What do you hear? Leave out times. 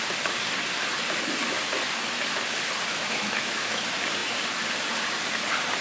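Wire whisk beating thin pancake batter in a plastic bowl: a steady wet swishing, mixing in a freshly added egg.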